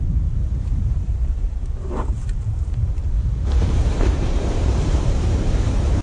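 Wind buffeting the microphone over ocean surf breaking on a sandy beach; about three and a half seconds in, the hiss of a breaking wave washing up the shore swells. The sound cuts out for an instant near the end.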